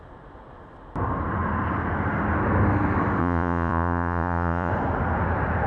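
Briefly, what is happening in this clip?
Steady road and tyre noise of a car driving on a highway.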